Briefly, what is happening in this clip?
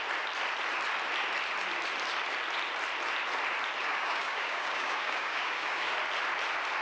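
An audience applauding: many people clapping at once at an even, sustained level.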